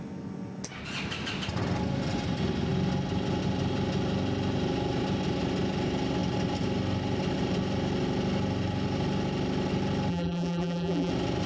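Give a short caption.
HKS 700T turbocharged, fuel-injected two-cylinder aircraft engine being started.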